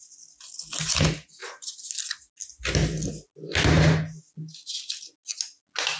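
Scissors snipping through paper, with crisp crinkling as the sheet is handled, in a few separate bursts. The loudest sound is a thump about three and a half seconds in as the hand comes down on the wooden table.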